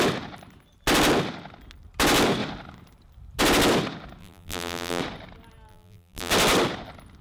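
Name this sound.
rifle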